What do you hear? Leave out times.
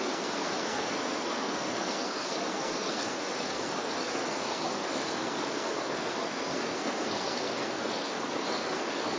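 Steady, unbroken rush of falling water from a waterfall.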